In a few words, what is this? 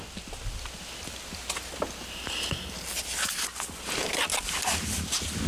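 car door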